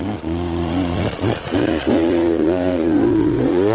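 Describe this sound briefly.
Off-road dirt bike engines revving hard under load, the pitch rising and falling over and over as the throttle is worked on a steep climb, with scattered knocks and clatter from the wheels on rock and roots.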